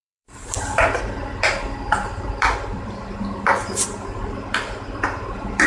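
Sound cuts out for about half a second near the start, then a run of short, sharp clicks follows, unevenly spaced at roughly two a second.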